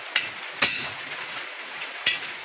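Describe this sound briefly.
Hammer blows on a steel chisel held against the outer race of a 6207 ball bearing, driving the bearing into a power tiller's rotary shaft housing.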